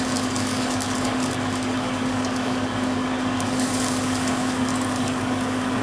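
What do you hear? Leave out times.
Steady whir of a kitchen fan with a constant low hum, and a few light clicks as cooking chopsticks turn pieces of salmon on a wire grill rack.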